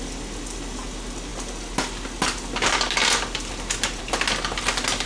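Scattered light clicks of kitchen utensils and a brief rustle as things are handled on a kitchen counter, starting about one and a half seconds in after a quiet stretch.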